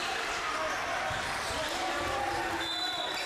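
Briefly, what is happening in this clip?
Live game sound of a basketball being dribbled and bounced on a hardwood court, with many short thuds, under indistinct shouting and chatter from players and spectators, echoing in a large gym.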